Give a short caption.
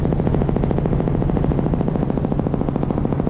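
Small helicopter in steady flight, heard from a camera mounted outside the aircraft: rapid, even rotor blade chop over a constant engine drone and wind rush on the microphone.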